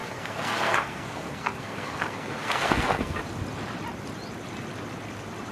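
Shallow water splashing and lapping as dolphins swim along a muddy bank, with two stronger splashes about one second and two and a half seconds in.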